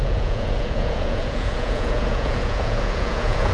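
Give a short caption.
Wind rumble on the microphone of a moving bike, over steady road noise.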